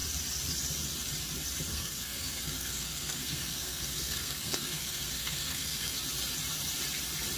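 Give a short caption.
Thinly sliced beef brisket sizzling steadily on a hot grill pan.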